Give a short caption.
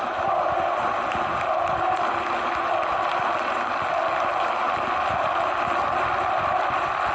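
Ice hockey arena crowd: many voices blend into a steady din.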